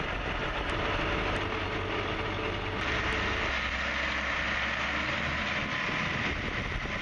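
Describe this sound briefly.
A 2010 John Deere 9630T track tractor's diesel engine running steadily.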